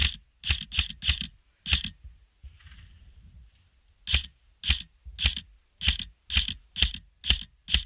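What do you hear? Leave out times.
Airsoft rifle firing single shots in quick succession.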